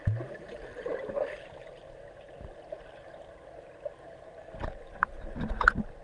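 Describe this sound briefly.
Muffled underwater sound of a swimming pool heard with the microphone submerged.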